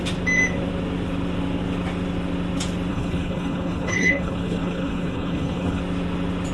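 Steady engine hum heard inside a city bus's cabin, with two short high beeps about three and a half seconds apart.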